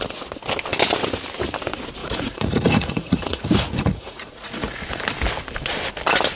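Irregular rustling and crunching with a few sharp knocks, from someone moving about and handling things: once about half a second in, and twice near the end.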